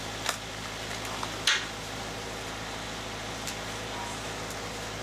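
A steady mechanical hum, with a few light clicks and one louder knock just under two seconds in.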